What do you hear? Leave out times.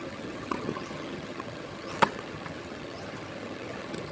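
Tennis ball struck by rackets in a long baseline rally.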